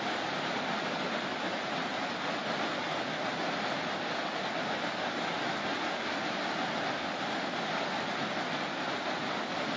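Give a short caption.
Steady, loud rushing of whitewater churning through a river's standing surf wave.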